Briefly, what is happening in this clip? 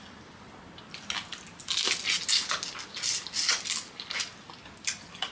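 A person eating kenkey with fried fish up close: chewing, biting and crunching that come in bursts, with quiet pauses between mouthfuls.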